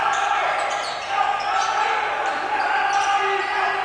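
Basketball being dribbled on a hardwood court during live play, with players' voices calling out faintly in the hall.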